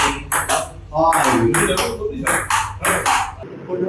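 Table tennis rally: a plastic ball clicking sharply off paddles and the table in quick succession, about two or three hits a second, over a low room hum. The rally sound stops abruptly near the end.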